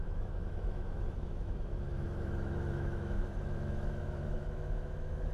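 Motorcycle engine running steadily at road speed, its pitch creeping slightly higher, over heavy wind rumble on the microphone.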